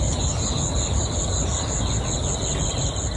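Crickets chirping in a steady, even trill of about five pulses a second, over a loud, uneven low rumble.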